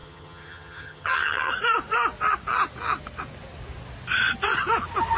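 A person laughing hard: rapid bursts of 'ha-ha-ha', each falling in pitch, about four a second. The laughter starts about a second in, trails off, and breaks out again near the end.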